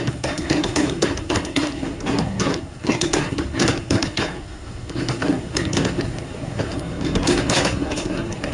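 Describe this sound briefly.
Metal clicks and knocks of a four-jaw lathe chuck being adjusted with a chuck key.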